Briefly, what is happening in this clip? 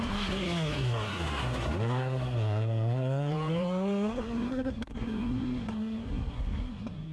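Peugeot 207 rally cars at full effort.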